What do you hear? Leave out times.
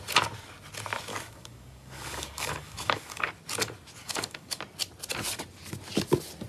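Pages of an old paperback book being turned and handled: a run of faint, irregular paper rustles and crinkles with light taps.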